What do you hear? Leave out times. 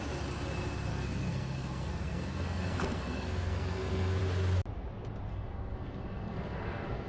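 Engine of a large old SUV running with a steady low rumble.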